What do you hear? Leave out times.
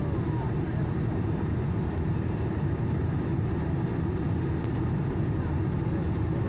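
Steady cabin noise inside a Boeing 747-400 airliner descending on approach: a constant low rumble of engines and airflow.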